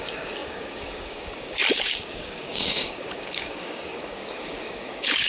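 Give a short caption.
Shallow stream water running steadily, with a few short splashes and sloshes in a landing net held in the water as a hand works at a caught fish inside it.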